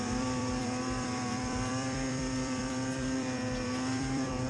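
Ski-Doo Summit snowmobile's two-stroke engine running at high, steady revs while the sled ploughs through deep powder snow.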